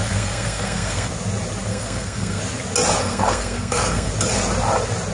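Onion-tomato curry masala cooking in a wok with a steady low sizzle. About two and a half seconds in, a spatula starts stirring it, with about five scraping strokes against the pan.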